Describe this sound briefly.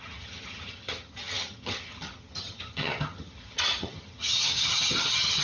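Steel kitchen-knife blade ground in rapid back-and-forth strokes on a wet diamond sharpening plate.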